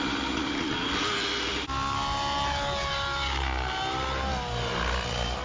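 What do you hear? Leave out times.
Radio-controlled helicopter running.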